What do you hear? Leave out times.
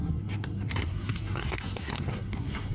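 Brown paper bag crinkling and rustling in the hands as it is opened and folded back around a pastry, many quick irregular crackles, over a steady low hum.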